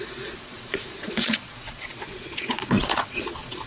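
A few faint, brief clicks and rustles of craft supplies being handled: a sheet of paper and a small plastic-wrapped ink pad. The sharpest click comes about three seconds in.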